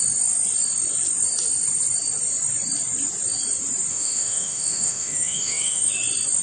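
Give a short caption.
Forest insects.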